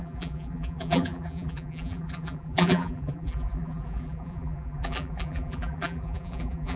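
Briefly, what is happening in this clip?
Metal knocks and clanks from a homemade sheet-metal wood stove as its parts are fitted and its firebox door is handled.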